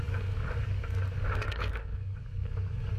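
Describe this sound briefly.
Ford 7000 tractor's four-cylinder turbo diesel engine running steadily under way, towing an empty trailer, heard from the trailer as a constant low rumble mixed with the trailer's road noise.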